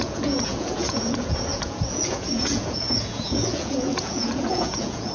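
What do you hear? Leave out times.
Domestic pigeons cooing.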